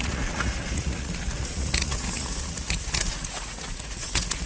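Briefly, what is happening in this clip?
Mountain bike riding down a rough dry dirt singletrack: a steady low rumble of wind and tyres on loose dirt, with frequent sharp rattles and clacks as the bike jolts over stones and ruts.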